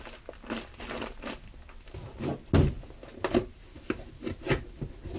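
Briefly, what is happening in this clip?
Plastic packaging crinkling and rustling as a wrapped item is handled.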